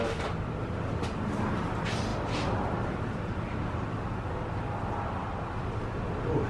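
A few sharp knocks and handling noises as a cardboard box and its packing are moved about by hand, over a steady low hum.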